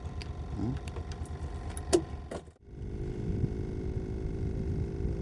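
A boat engine running steadily, a low rumble. The sound drops out for an instant about halfway through, then carries on as a steadier hum.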